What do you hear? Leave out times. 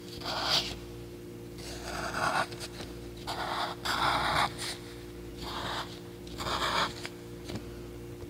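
Black felt-tip marker drawing on paper.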